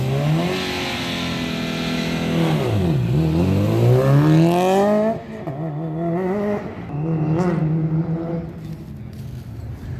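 Subaru Impreza WRX's turbocharged flat-four accelerating hard from a standing start, revving up through the gears with a sharp dip in pitch at each shift, then growing fainter as it pulls away down the strip.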